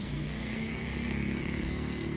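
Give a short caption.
Street ambience: a motor vehicle drives past.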